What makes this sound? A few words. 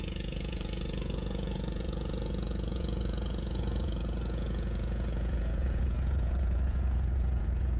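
boat engine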